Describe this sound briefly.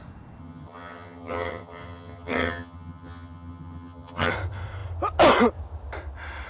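A man's heavy, explosive breaths and gasps, a string of sharp exhalations.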